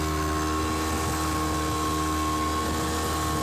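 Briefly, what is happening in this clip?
Outboard motor of a small wooden fishing boat running at a steady cruising speed, one constant drone whose pitch does not change, over the rush and splash of the wake.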